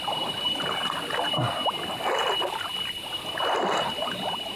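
Water splashing and sloshing in several irregular bursts as a woven bamboo fish trap is handled and lifted out of a shallow stream, with water draining through its slats. A steady high insect drone runs behind.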